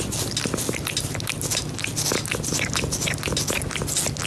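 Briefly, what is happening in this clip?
A grey domestic cat licking a person's hand close to the microphone.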